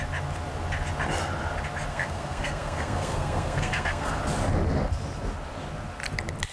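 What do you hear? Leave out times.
Felt-tip marker squeaking and scratching on construction paper as a pattern is drawn in short strokes, over a steady low hum.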